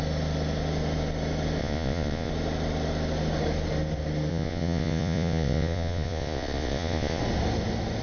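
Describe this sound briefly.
In-car sound of a race car's engine running at low revs on light throttle, its pitch drifting gently up and down with speed over steady road and wind noise.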